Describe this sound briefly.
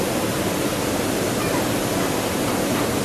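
Steady rushing hiss of air and paint spray in a car-body paint booth where robots are painting a MINI body shell.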